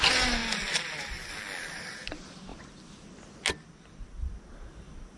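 Baitcasting reel's spool whirring as line pays out on a cast of a topwater frog lure, the whir fading away over about two seconds as the spool slows. A single sharp click follows near the middle, then a few faint ticks.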